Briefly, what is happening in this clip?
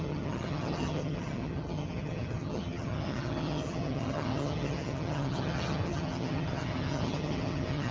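Union Pacific double-stack intermodal train's well cars rolling past close by: a steady, loud rumble of steel wheels on rail with repeated clicks over the rail joints and a few faint squeals.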